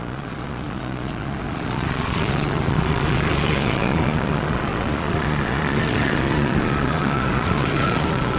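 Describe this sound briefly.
Steady street traffic: motor vehicles running and passing, the din swelling and easing as they go by.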